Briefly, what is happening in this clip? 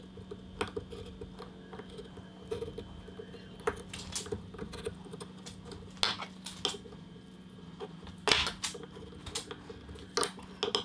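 Irregular light taps and clicks of wood and a metal hand tool as a glued cross-shaped wooden key is worked into its routed recess, over a steady low hum.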